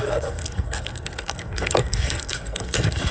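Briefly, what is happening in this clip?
Plastic wrap crinkling and tearing as it is pulled off a wooden piece, with a few sharp clicks scattered through it.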